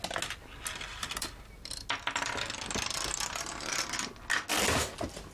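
Marble run and domino chain of a homemade Rube Goldberg machine: scattered sharp clicks, then a rapid run of clicks as dominoes topple one after another. Two louder knocks come near the end.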